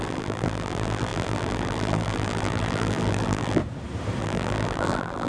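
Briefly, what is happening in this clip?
Propane roofing torch burning steadily as it heats torch-down modified bitumen membrane to weld the seams of two sheets together, dipping briefly a few times.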